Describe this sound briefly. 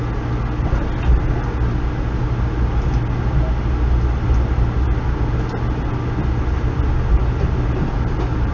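Steady rumble of an Amtrak Northeast Regional passenger car's wheels and running gear on the rails, heard from inside the coach, with a steady tone under it for the first part.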